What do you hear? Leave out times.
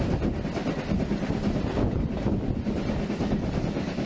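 Heritage railway passenger coach running along the line, heard from an open window: a steady rumble of wheels on rails.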